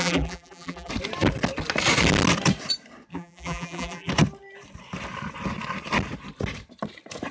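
A furry pet rummaging in a box of paper stuffing right against the microphone: loud, irregular rustling, crumpling and scraping, with clicks and short pauses.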